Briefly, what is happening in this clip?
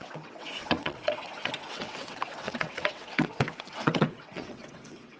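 Engine coolant dribbling and splashing as the leaking thermostat housing of a 2.4 L engine is worked loose, among irregular clicks and knocks from the parts being handled.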